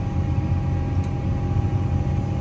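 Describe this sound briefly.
Excavator's diesel engine running steadily under load, heard from inside the cab as a deep rumble with a thin steady tone above it, while the bucket digs soil.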